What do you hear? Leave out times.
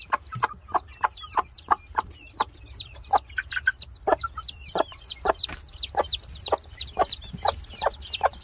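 Chickens calling.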